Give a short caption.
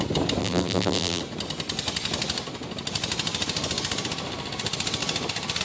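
Long-tail boat engine running steadily with a fast, even beat, pushing a loaded boat along a canal; it swells louder a couple of times.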